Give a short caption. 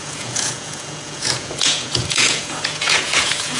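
Craft knife blade cutting through a paper print on a cutting mat.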